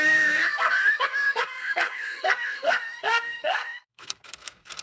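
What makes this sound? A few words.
laughter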